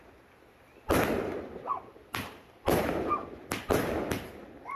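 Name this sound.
fireworks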